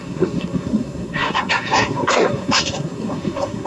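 Dry-erase marker drawing strokes on a whiteboard: a few short scratchy squeaks in a row, clustered about one and a half to three seconds in, against a faint room hush.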